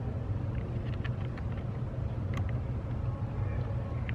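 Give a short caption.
Small scattered clicks and taps of a nut and ring terminal being handled and fitted onto a car battery's terminal post.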